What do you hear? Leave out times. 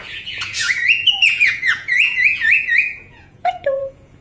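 Indian ringneck parakeet calling and chattering.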